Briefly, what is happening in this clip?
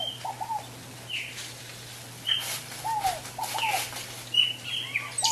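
Several small birds chirping and twittering over one another.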